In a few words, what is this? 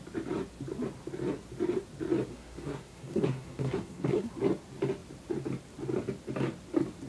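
pumpkin scooping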